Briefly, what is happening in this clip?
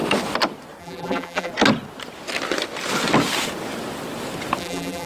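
Keys and a metal padlock rattling and clicking at a wooden shed door.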